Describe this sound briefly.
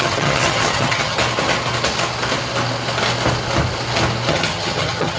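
Countertop blender running, its motor humming steadily under a loud grinding rattle with irregular knocks as it breaks up frozen fruit in milk. It is a little loud because the fruit went in straight from the freezer.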